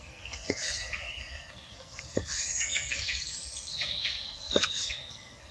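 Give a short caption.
Woodland birds chirping and singing.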